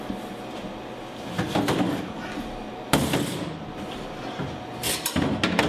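Plastic bus tubs being put down on a stainless-steel dish table: a few knocks and thumps, the loudest about three seconds in, then a cluster of sharp clicks near the end.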